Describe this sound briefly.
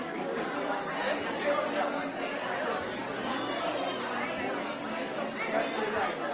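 Many people talking at once in a room, indistinct overlapping chatter with no single voice standing out.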